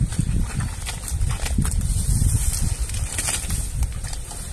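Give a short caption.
Wet swamp mud squelching and grass rustling as feet and hands work through it, with scattered small clicks and knocks.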